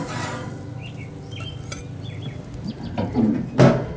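Grilling utensils clinking and scraping against the grill and plate as the grilled yellowfin tuna steak is handled, with a light sizzle that starts suddenly and fades. A sharp knock near the end is the loudest sound.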